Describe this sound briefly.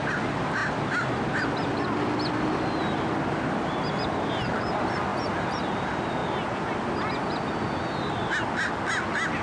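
Birds calling over a steady rushing background noise.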